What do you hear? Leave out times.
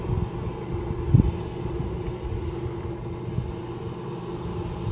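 A steady low mechanical hum.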